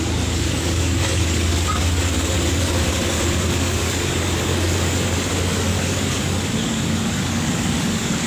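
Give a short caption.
A diesel engine idling with a steady low hum, under a constant wash of noise.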